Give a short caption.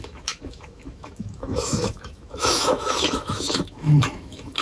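Close-up eating sounds of two people eating rice and pork curry with their hands: chewing and lip-smacking, a rapid run of short wet clicks and smacks throughout.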